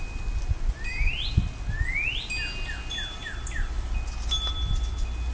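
Wind chimes ringing in thin sustained tones while a songbird sings two rising whistled notes and then a quick run of five short falling notes, over a low wind rumble.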